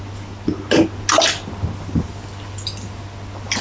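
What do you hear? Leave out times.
A few faint, short wet clicks and smacks, spaced apart.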